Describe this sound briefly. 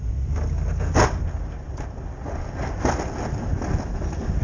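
Pickup truck engine running steadily while plowing, with several sharp knocks and clunks from the V-plow blade working the snow and pavement.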